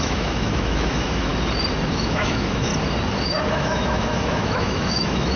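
Night insects chirping in short, high pulses about once a second over a steady background hiss.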